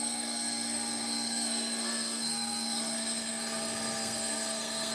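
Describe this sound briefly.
Old belt-driven Hodson and Gault 110 V DC generator running steadily while powering a 220 V universal motor that spins along with it. Together they give a steady machine hum with several higher tones.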